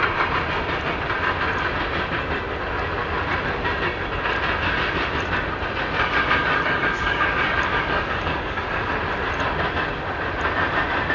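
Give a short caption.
Freight train of autorack cars rolling past: a steady rumble and clatter of steel wheels on the rails, with a high hissing noise over it.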